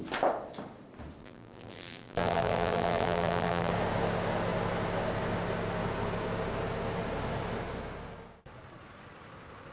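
A few light knocks and clinks at a table, then a sudden switch to the steady drone of a school bus's engine and road noise heard from inside the bus, which fades away about eight seconds in, leaving a quieter low background hum.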